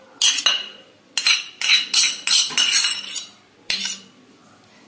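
A metal teaspoon clinking against ribbed glass bowls while spices are spooned in: a run of light, sharp clinks, some briefly ringing, which stops about four seconds in.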